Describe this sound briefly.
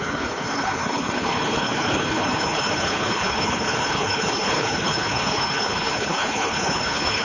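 Tineco cordless wet-dry vacuum mop running its self-cleaning cycle on its dock.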